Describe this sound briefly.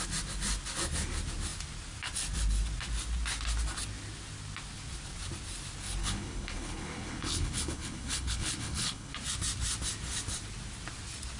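Wax crayon scribbling and hatching on drawing paper: faint, quick, irregular scratchy strokes.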